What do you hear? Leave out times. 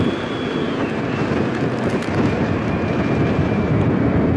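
Steady road and wind noise from a vehicle moving at speed.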